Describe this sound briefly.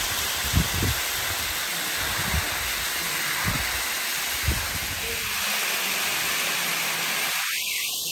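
Waterfall water pouring over rock, a steady rushing hiss.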